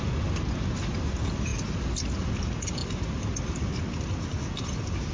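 A person chewing a mouthful of salmon noodles, with scattered small clicks, over a steady low rumble of wind.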